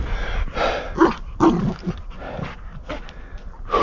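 A hunting dog panting, a few short, irregular breaths with faint whines.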